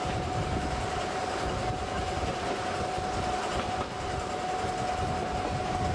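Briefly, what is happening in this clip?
Narrow-gauge train hauled by an Mk45 diesel locomotive, heard from an open coach: a steady running noise of engine, wheels and track, with a steady whine throughout.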